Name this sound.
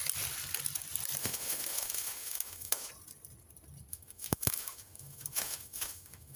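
vines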